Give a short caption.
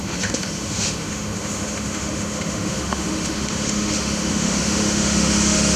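A motor vehicle going by.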